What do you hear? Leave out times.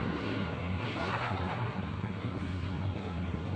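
Steady low mechanical rumble of heavy port machinery under a container gantry crane working a ship's cargo, with a few brief louder rushes of noise.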